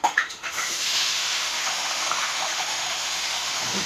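Irish potatoes going into hot vegetable oil for deep frying. A few light clicks are followed, under a second in, by a sudden loud, steady sizzle as the oil starts frying them.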